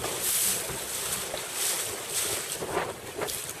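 Wind buffeting the microphone over open water, with the wash of waves, in gusts that swell about half a second in and again near two seconds.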